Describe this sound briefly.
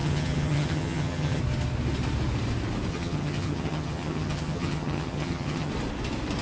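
Passenger coaches of an express train rolling past close by at speed: a loud, steady rumble of steel wheels on the rails with rapid clicking and clattering over the rail joints.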